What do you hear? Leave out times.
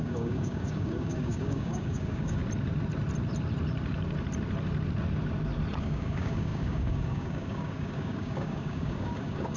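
Single-cylinder diesel engines of Kubota ZT155 power tillers running as several loaded tiller-trailers pass, a dense low engine clatter.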